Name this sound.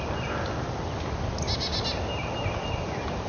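bird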